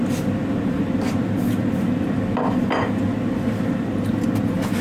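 A plate knocked down onto a kitchen countertop: two quick clinks close together, over a steady low hum.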